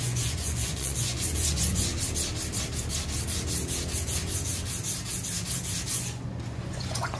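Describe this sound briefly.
A fiber helmet shell being wet-sanded by hand at a water trough: quick, continuous rubbing strokes over the shell, smoothing it down.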